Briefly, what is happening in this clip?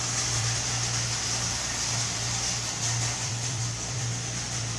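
Steady low hum with a hiss over it: indoor store background noise picked up by a phone microphone.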